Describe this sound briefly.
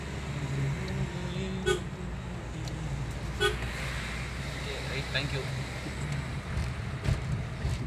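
Engine and road noise heard from inside a vehicle's cabin on a winding hill road, with about five short horn toots spread through it.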